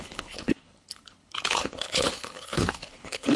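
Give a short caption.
Close-up crunching and chewing of carbonated ice, ice frozen from sparkling water, bitten and ground between the teeth in dense, loud crackling crunches.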